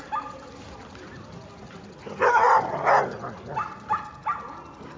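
A dog barking: a cluster of loud barks about two and a half seconds in, then three shorter barks around four seconds.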